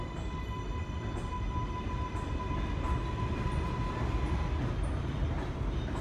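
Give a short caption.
R142A subway train running past on elevated track.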